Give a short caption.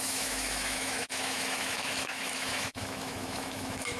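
Spicy seafood and vegetables sizzling loudly in a hot pan as they are stir-fried, with the clicks and scrapes of a wooden spatula.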